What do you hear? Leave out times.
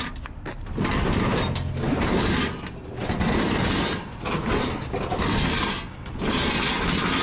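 A pickup truck's engine idling.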